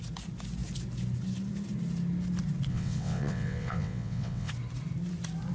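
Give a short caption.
Hands shaping soft dough into balls on a floured wooden board: a handful of sharp taps and clicks.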